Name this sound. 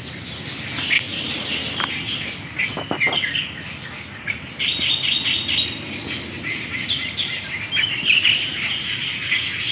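birds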